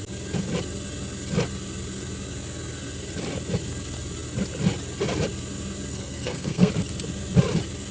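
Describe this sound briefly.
Industrial sewing machine running, a steady motor hum with many irregular clicks and short bursts of stitching as a trucker cap's sweatband is sewn again.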